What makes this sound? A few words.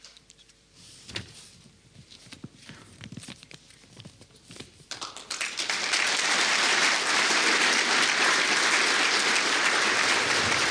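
audience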